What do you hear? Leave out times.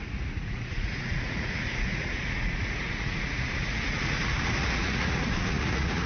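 Surf breaking and washing up the beach, with wind rumbling on the microphone.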